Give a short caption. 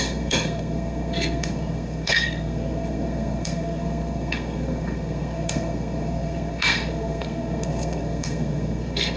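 Kitchen scissors and metal tongs cutting meat on a plate: irregular sharp metallic snips and clicks, about twenty of them.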